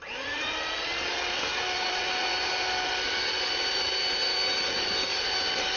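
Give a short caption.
Electric hand mixer running, its beaters whisking eggs and flour into cake batter in a glass bowl.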